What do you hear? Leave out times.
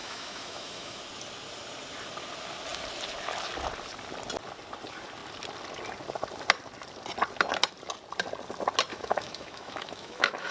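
Water boiling in an aluminium pot of blanching spinach, a steady bubbling hiss.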